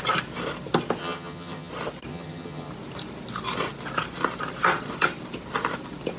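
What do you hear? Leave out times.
Crunchy chewing of snacks.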